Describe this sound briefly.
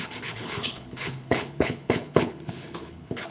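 Coloring strokes on paper: a drawing tool rubbed rapidly back and forth.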